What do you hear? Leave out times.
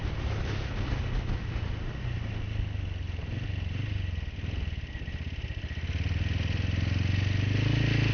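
1970 BSA Starfire B25's 250cc single-cylinder four-stroke engine under way.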